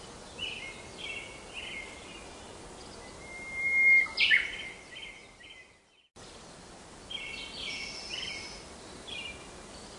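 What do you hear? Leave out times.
Small birds chirping in short repeated phrases over a steady hiss, like a recorded nature-ambience track.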